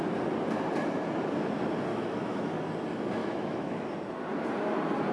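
New York City subway train on the 7 line running underground, a steady loud rumble of steel wheels on rail with a couple of faint clicks.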